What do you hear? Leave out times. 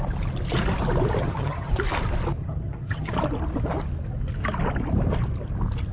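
Canoe paddle strokes.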